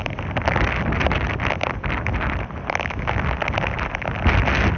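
Hurricane winds and driving rain: gusts buffeting the microphone with a heavy rumble, over a steady hiss of rain and a spatter of raindrop ticks, with a stronger gust about four and a half seconds in.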